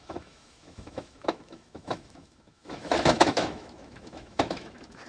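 Knocks and clattering from a livestock trailer as the cattle inside move out: scattered single knocks, then a louder burst of clattering a little past halfway, and one more sharp knock near the end.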